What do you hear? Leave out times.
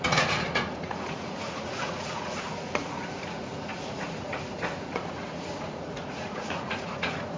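Steel ladle scraping and knocking against a frying pan as a thick onion and cashew masala is stirred, over a steady sizzle.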